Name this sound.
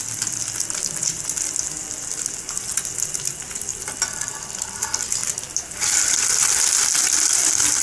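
frying food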